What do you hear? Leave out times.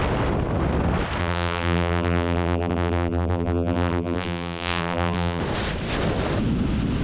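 Freefall airstream blasting across a GoPro's microphone: a loud, unbroken rush of wind noise that swells and dips as the skydiver changes orientation at freefall speed.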